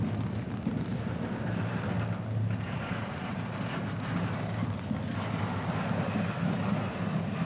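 Double-stack container well cars of a freight train rolling past close by: a steady, loud noise of steel wheels running on the rails.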